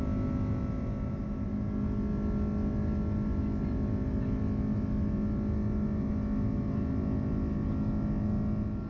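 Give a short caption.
Airbus A330-200 turbofan engines at climb thrust, heard inside the cabin from a window seat over the wing: a loud, steady rush with several steady whining tones on top.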